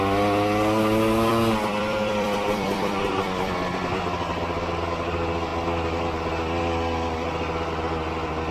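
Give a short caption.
Honda CRM250 two-stroke single-cylinder dirt bike engine running under way.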